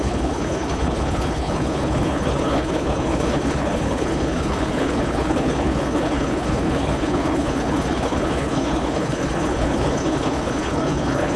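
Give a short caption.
Helicopter in flight heard from inside its cabin: the engine and rotor noise drones steadily.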